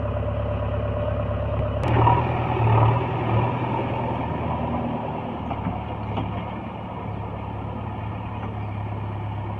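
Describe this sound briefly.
Diesel engines of a JCB 3DX backhoe loader and a Mahindra 275 DI tractor running at work, a steady low engine drone throughout.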